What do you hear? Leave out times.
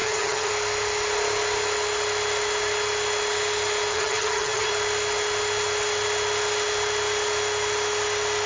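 Electric drill running at full speed with a steady, even hum, spinning a nichrome core wire while a fine 36-gauge wire wraps around it to form a clapton coil.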